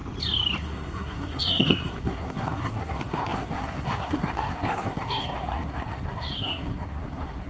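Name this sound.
bird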